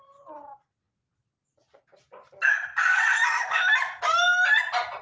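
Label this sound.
rooster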